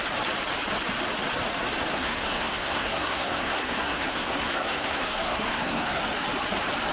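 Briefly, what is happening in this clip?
Small waterfall rushing steadily.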